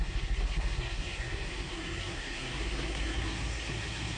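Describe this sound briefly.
2012 GMC Acadia's 3.6-litre V6 running, heard from the driver's seat.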